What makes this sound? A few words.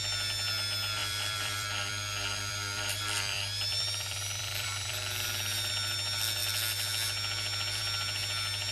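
rotary tool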